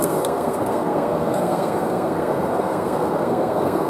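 Steady low rushing outdoor background noise at an even level, with a few faint ticks in the first second or two.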